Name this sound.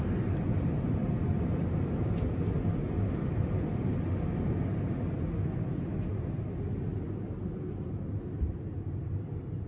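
car wash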